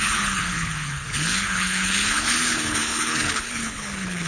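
Modified off-road 4x4's engine revving as it works over a dirt mound: the pitch climbs, eases off about a second in, climbs again and holds, then drops away near the end.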